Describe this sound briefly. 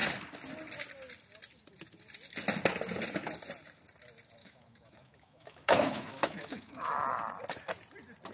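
Armoured sparring.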